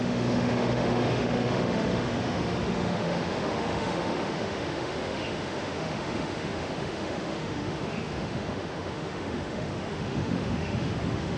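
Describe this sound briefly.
Surf breaking on the bay below, a steady wash of noise with a little wind.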